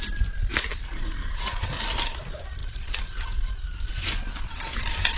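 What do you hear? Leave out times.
Low rumble of wind and handling noise on the camera microphone, with scattered clicks and knocks.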